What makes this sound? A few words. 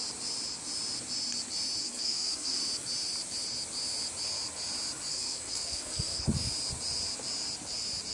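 insects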